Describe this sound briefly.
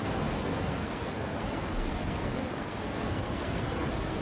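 Small waves breaking and washing over a shingle and rock beach, a steady rush of surf.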